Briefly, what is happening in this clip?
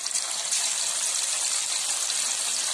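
Masala-coated carp steaks deep-frying in hot oil in a kadai.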